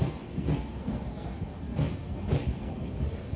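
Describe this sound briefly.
An Indian Railways express's passenger coaches rolling past a platform: a steady low rumble of wheels on rail, with sharp clacks at uneven intervals as the bogies cross rail joints.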